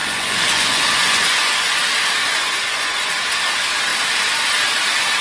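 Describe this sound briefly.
Sunflower seed roasting line running: a steady hissing rattle of the mesh-belt roaster's drive and seeds pouring off its discharge onto the steel conveyor.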